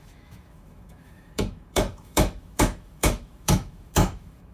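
Claw hammer driving wooden dowels into the holes of a wooden platform. After a short pause, there are eight sharp blows, about two a second.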